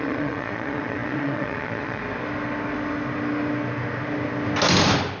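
Dark background score: a steady droning pad with held low tones, ending near the end with one loud cinematic impact hit that dies away within about a second.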